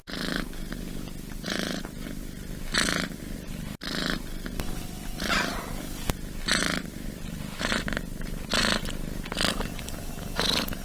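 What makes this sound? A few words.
cat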